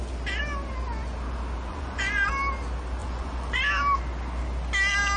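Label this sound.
cat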